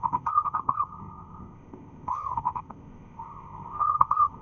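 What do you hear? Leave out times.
Zebra dove (perkutut) cooing.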